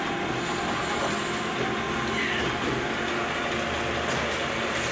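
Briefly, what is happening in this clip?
Office multifunction copier making a colour copy: a steady mechanical hum with a few light clicks.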